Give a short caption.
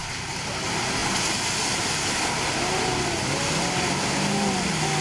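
Four-wheel-drive's engine working hard as it pushes through a deep mud hole.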